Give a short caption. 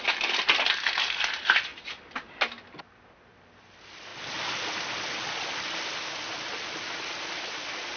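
A brief scraping rattle, typical of a shower curtain's rings being drawn along the rod.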